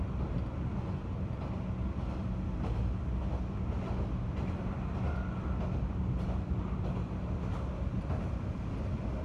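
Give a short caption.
Kanto Railway KiHa 2400 diesel railcar under way, heard from aboard: the steady rumble of the diesel engine and wheels on rail.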